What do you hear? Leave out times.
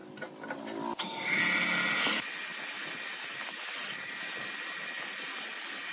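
Turning chisel cutting a large wooden blank spinning on a wood lathe: a steady scraping, shaving noise as chips fly off.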